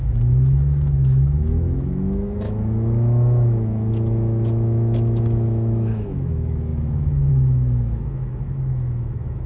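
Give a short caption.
Car engine heard from inside the cabin as the car pulls away and accelerates, rising in pitch, holding.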